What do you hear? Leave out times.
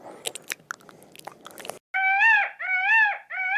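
Cattle mooing.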